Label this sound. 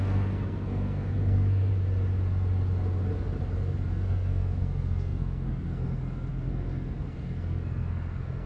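engine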